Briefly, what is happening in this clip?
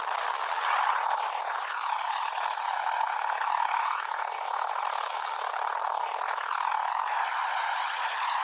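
Helicopter noise.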